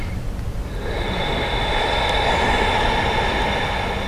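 A person's slow, deep breath, a long breath out with a faint whistle in it, over room noise.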